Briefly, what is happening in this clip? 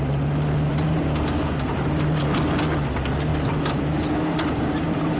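Off-road vehicle's engine running steadily at low speed on a dirt trail, heard from inside the cabin, its pitch wavering slightly. Scattered clicks and knocks from the vehicle come through over the engine, in clusters.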